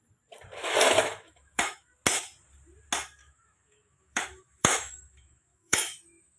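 Hammer striking the gear shaft assembly of a Mitsubishi Triton manual transmission: about six sharp metal strikes spaced unevenly through the middle, with longer clattering of metal parts about half a second in and again near the end.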